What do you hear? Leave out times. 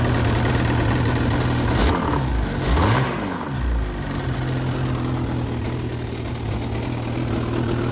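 2017 Ski-Doo Summit 850 snowmobile's Rotax 850 E-TEC two-stroke twin idling steadily.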